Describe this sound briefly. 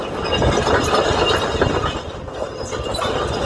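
Komatsu PC210LC-11 tracked excavator running.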